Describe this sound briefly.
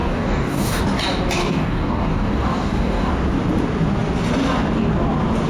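Eating-house ambience: background chatter of other diners over a steady low rumble, with occasional sharp clicks as crab shell is picked apart at the table.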